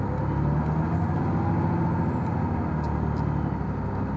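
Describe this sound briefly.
Detroit Diesel Series 60 engine of a 2002 MCI D4000 coach, heard on board, running steadily.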